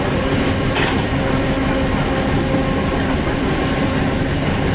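Passenger train running, heard from inside the carriage: a steady low rumble of the ride with a faint constant hum over it.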